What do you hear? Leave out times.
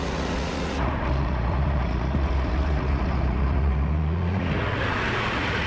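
A John Deere tractor engine accelerating, rising in pitch.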